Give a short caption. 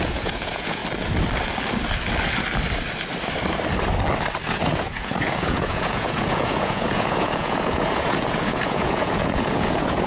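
Snowfeet mini skis scraping and sliding over hard-packed, icy snow, a continuous rough grinding noise full of small crackles and clicks from the ice chunks.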